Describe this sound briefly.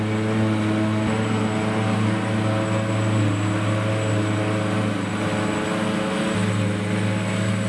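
John Deere 8400i self-propelled forage harvester working under load as it chops grass.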